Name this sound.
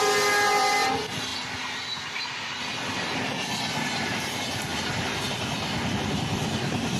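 passenger train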